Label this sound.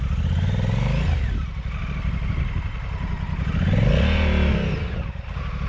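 motorcycle engine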